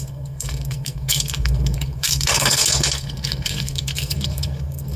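Thin clear plastic candy wrapper crinkling and tearing in the fingers as it is opened, in many small crackles and clicks. A louder stretch of crackling comes about two and a half seconds in. A low steady hum runs underneath.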